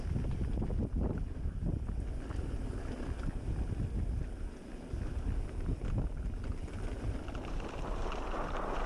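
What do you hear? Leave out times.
Wind buffeting the microphone and a mountain bike's tyres running over a loose gravel trail, with rattles and clatter from the bike over rough ground.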